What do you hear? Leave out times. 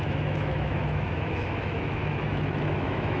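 Steady low machine hum under a constant rush of background noise, without pause.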